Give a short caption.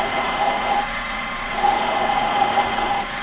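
Small benchtop metal lathe running steadily with a thin whine as it spins a steel bar.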